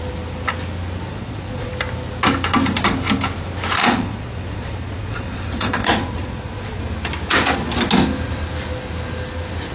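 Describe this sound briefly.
Plastic clicks and clacks of a Philips FC920 cassette deck being loaded: a rattle of small clicks as the cassette goes into the door holder.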